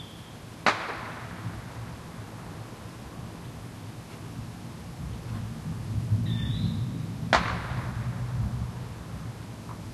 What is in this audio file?
Fireworks recorded at night, from my balcony. It was August 1st, our national holiday in Switzerland.
Recorded with a Tascam DR-05. No post-process.